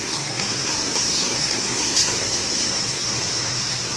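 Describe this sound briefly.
Steady din of an open-air street market with a high hiss and a low rumble, broken by scattered short high ticks.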